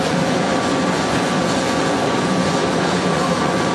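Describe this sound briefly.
XGJ550 wood sawdust pellet mill running under load, turning out wood pellets: a loud, steady mechanical din with a constant low hum and a fainter higher whine.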